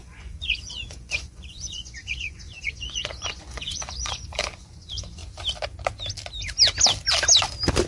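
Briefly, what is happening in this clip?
Natal spurfowl clucking as they feed, with short high chirps from small birds throughout.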